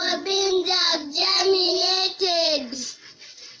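Young children singing in short phrases of held, gliding notes, which stop about three seconds in.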